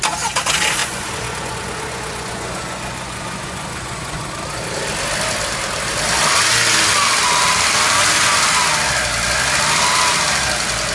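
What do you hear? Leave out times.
SEAT Ibiza 1.4 16v petrol four-cylinder engine (BKY) idling steadily at about 1000 rpm.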